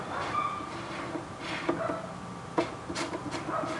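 A few faint, sharp clicks from the hot plate's thermostat control knob being turned by hand, over quiet room noise.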